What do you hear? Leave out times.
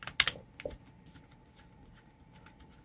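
Screwdriver clicking and scraping against the screws of a plastic power-cord plug as it is taken apart.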